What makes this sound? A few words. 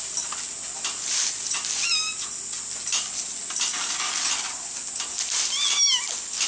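cat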